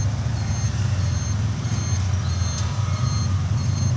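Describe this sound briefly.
A vehicle engine running steadily, with a regular high-pitched beeping repeating over it.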